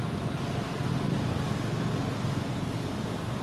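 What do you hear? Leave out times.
Steady outdoor background noise, a low rumble with hiss.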